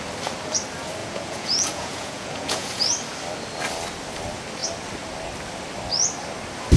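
A bird giving short, high, upward-sweeping chirps, five of them spaced about a second apart, over quiet rural background. Near the end a louder steady rushing noise cuts in abruptly.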